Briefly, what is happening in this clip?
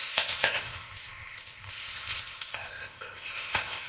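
Marinated soya chunks sizzling as they shallow-fry in hot oil in a frying pan, with a steel spoon knocking against the pan as pieces are dropped in and turned.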